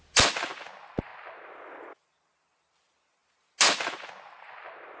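Two shots from a Ruger American 7mm-08 bolt-action rifle, each a sharp crack followed by a long echoing tail, about three and a half seconds apart. A short sharp click comes about a second in.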